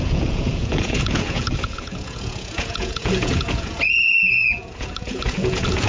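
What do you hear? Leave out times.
Mountain bike descending a rocky downhill course, heard on a bike-mounted camera: wind buffeting the microphone and the rattle and rumble of tyres and frame over rough rock.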